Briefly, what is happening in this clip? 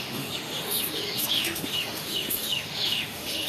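Small birds chirping in the trees around the roof.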